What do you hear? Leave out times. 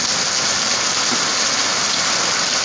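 Heavy rain pouring steadily in a windy downpour, an even rushing hiss.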